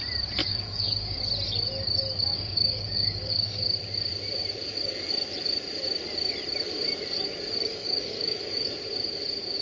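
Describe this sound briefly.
Steady, high-pitched pulsing chirr of insects such as crickets in the grass.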